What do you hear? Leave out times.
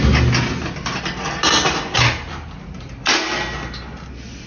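Stainless steel toggle latches on a distiller pot being worked and snapped shut to clamp the domed lid down: several sharp metallic clicks and clanks amid handling and rubbing noise.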